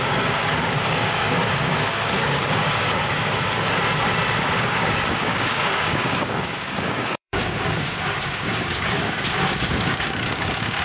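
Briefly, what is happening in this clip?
Diesel farm tractor running steadily while pulling a working small square baler, engine drone mixed with the baler's mechanical clatter.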